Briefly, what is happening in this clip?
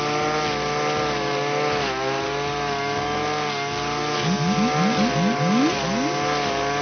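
Engine brush cutter fitted with a shredder blade, running at speed while cutting weeds. Its note wavers as the load changes.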